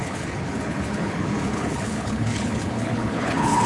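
Steady street traffic noise, a low rumble of passing vehicles. A brief thin high tone comes in near the end.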